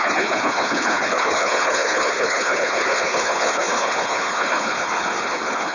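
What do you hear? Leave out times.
Garden-scale model train running on its track with a rapid, continuous rattle of wheels and motor.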